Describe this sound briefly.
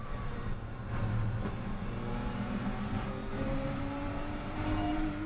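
BMW M2 Competition's twin-turbo straight-six heard from inside the car under hard acceleration on track: the engine note climbs through the revs and drops suddenly at each upshift, again and again, over steady road and wind noise.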